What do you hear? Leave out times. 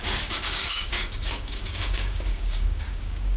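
Pieces of cut polystyrene foam rubbing and squeaking against each other in short, irregular scratches as they are fitted back together and pulled apart by hand.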